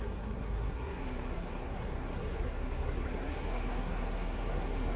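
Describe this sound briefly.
Small diesel shunting locomotive's engine running steadily as it creeps slowly along the track.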